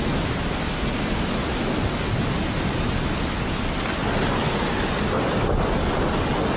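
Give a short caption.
Steady rain falling.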